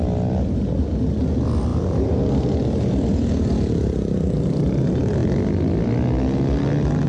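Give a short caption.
Motorcycle engines revving in repeated surges, their pitch rising and falling as bikes ride along the street during wheelie stunts.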